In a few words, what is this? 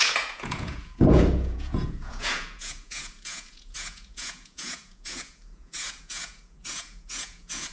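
thread tap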